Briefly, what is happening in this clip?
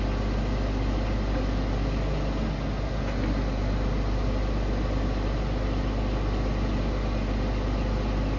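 Scania R truck's diesel engine idling steadily, driving the hydraulics of the Palfinger loader crane as its boom unfolds and extends.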